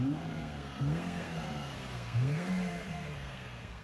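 Maruti Suzuki Zen's 1000cc inline-four petrol engine revving up as the car accelerates, its note rising three times and settling after each rise. It is still on its stock silencer.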